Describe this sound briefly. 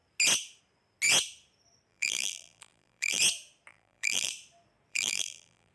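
Lovebird giving a long, fast chattering trill.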